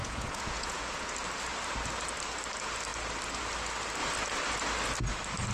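Steady rain falling, a continuous even hiss. A single dull thump comes about five seconds in.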